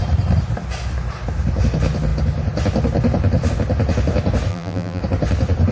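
A steady low rumble, with faint irregular scratching strokes from a wooden toothpick rubbing cleaning paste over a metal coin.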